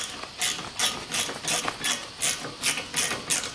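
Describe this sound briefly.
Ratchet wrench with a 7 mm hex bit backing out a front brake caliper guide-pin bolt.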